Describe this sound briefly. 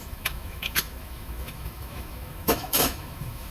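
Metal spoon clinking against a ceramic bowl in quick runs of light taps while beating raw eggs for a batter.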